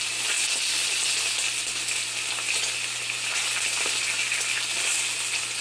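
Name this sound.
frying food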